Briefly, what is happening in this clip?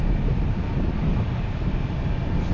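Yamaha Tricity 300 scooter's single-cylinder engine running under way, with heavy wind rush on the camera microphone.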